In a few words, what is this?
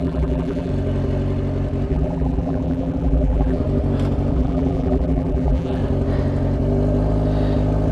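motorcycle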